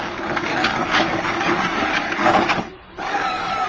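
Small electric motor of a Chicco Ducati children's ride-on motorcycle whining steadily as it drives, with light clicks and rattles of the plastic toy. The sound breaks off briefly about three seconds in, then a higher, steady whine carries on.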